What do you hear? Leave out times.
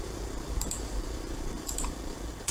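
About six sharp computer mouse clicks and keyboard keystrokes, scattered.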